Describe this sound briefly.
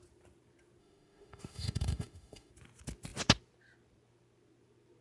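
A couple of faint taps.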